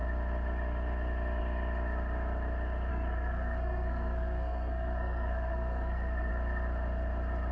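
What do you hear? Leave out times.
Motorboat engine running steadily.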